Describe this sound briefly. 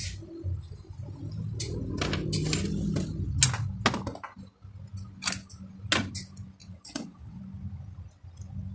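Irregular light clicks and taps of small metal parts being handled and fitted on a car alternator's rear end, rectifier and brush holder.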